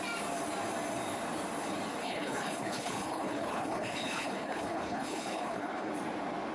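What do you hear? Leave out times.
Docklands Light Railway B2007 Stock train running, heard from inside the car, with a steady rumble of wheels on rail and a whine that slowly falls in pitch.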